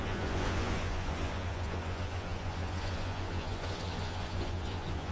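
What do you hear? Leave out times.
Inboard engines of a powerboat running at speed through the inlet, a steady low drone, over the rush of its wake and surf with wind buffeting the microphone.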